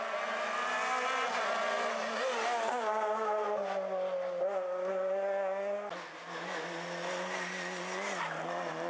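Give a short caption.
Rally cars on a tarmac special stage passing one after another, each engine revving hard, its pitch climbing and dropping again through gear changes and braking into the bends.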